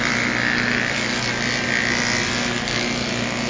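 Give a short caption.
Electric pet clippers buzzing steadily as they shave through a Persian cat's matted coat.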